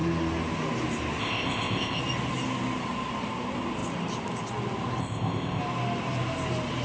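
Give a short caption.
Waratah Series 1 electric multiple unit braking into a platform: a falling whine as it slows.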